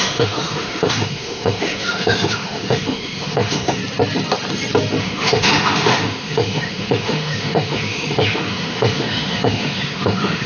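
Wooden spoon stirring a thick gram-flour and yogurt mixture in a steel pot, knocking faintly against the pot's side about every half second to second.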